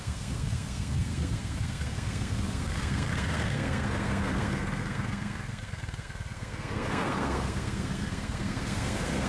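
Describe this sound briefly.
Heavy rain falling, with thunder and a motorcycle engine running.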